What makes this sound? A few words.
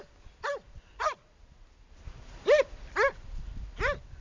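dog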